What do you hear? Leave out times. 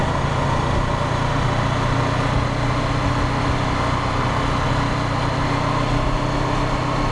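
Honda CBR500R's parallel-twin engine running under a tank-mounted camera, over a steady rush of wind and road noise.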